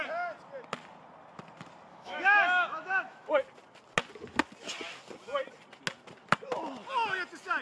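A football being kicked and caught in a goalkeeper drill: several sharp thuds of boot and gloves on the ball, with short shouted calls between them.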